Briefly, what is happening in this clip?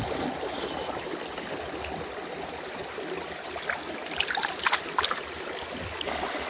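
Creek water trickling and lapping as a brook trout is held in the water beside a kayak for release.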